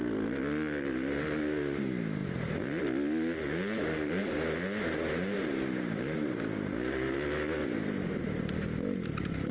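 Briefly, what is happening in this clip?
Motocross dirt bike engine revving up and falling away again and again as the rider accelerates and shifts through a lap of a dirt track, heard close from a helmet-mounted camera.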